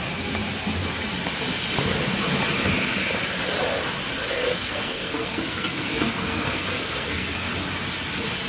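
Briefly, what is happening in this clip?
Model electric train running around its track: a steady hissing whir of the small motor and wheels on the rails.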